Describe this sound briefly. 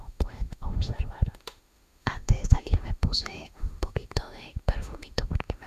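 Whispered speech, delivered close to the microphone in runs with short pauses, with many small clicks throughout.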